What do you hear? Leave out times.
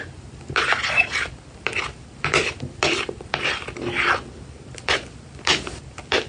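Slime being squished, kneaded and stretched by hand in a glass dish.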